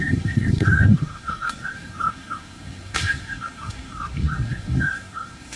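A bird singing a faint, steady run of short whistled notes, with low rustling near the start and again about four and a half seconds in, and a few sharp clicks.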